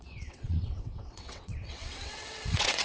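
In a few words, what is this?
electric screwdriver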